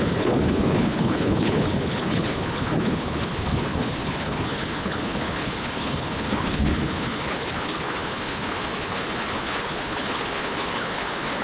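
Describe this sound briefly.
Steady heavy rain with thunder rumbling.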